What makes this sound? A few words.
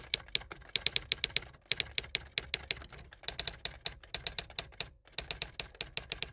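typewriter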